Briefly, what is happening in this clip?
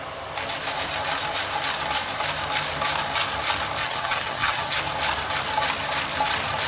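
Snails sizzling and crackling in a hot frying pan of sauce over a gas burner.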